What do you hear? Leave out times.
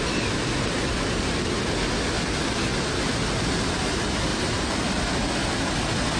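Floodwater from heavy rain pouring over a stepped weir: a steady rushing of water, with no pauses.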